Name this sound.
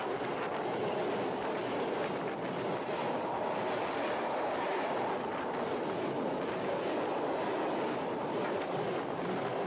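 freight train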